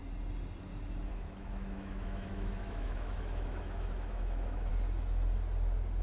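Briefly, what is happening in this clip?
ScotRail Class 158 diesel multiple unit arriving and passing close by, its underfloor diesel engines and running gear giving a deep, steady rumble that grows louder.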